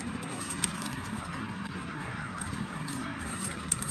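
Light metallic jingling and clinking of a dog's collar and leash hardware as the dog moves about on the leash, over a steady low background rumble.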